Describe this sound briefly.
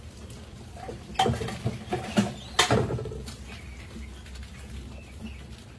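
A crowd of rats scrambling over a glass-walled trap and its wire mesh, claws pattering and scratching, with faint high squeaks. Several sharp knocks stand out.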